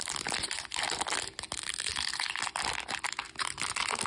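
Foil wrapper of a Pokémon card booster pack crinkling and crackling in the fingers as its crimped top is picked at and torn open by hand, a quick run of sharp, irregular crackles.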